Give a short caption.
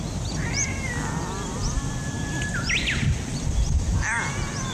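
A domestic cat meowing over and over: a dozen or so separate meows, some short and rising.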